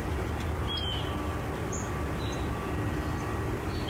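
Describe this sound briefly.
Outdoor ambience.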